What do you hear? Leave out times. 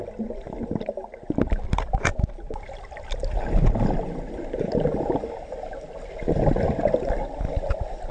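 Muffled underwater sound picked up by an action camera in its waterproof housing, submerged in a swimming pool: water gurgling and rushing past in surging swells.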